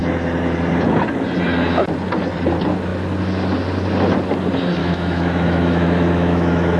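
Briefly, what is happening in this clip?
Garbage truck engine running steadily while the Leach rear loader's hydraulic packer cycles through the hopper, with scattered cracks and clanks as a bicycle and plastic toy tricycles are crushed.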